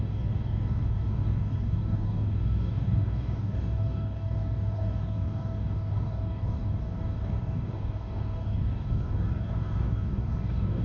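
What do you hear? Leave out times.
Helicopter's turbine engine and rotor heard from inside the cabin, loud and steady.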